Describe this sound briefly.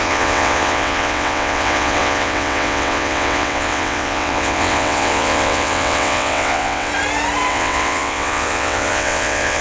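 Farm diesel engines running steadily under a constant steady tone.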